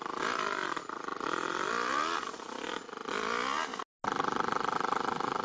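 Toyan FS-L200 two-cylinder four-stroke nitro engine in an RC crawler, revving up and down under throttle as the truck drives. After a sudden brief cut about two-thirds of the way through, it runs at a steady, even speed.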